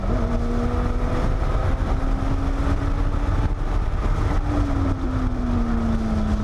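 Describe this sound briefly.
Porsche 930 Turbo's air-cooled turbocharged flat-six, heard from inside the cabin at speed.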